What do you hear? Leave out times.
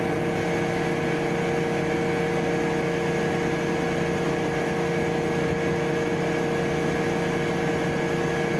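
Truck-mounted mobile crane's diesel engine running steadily with a held whine.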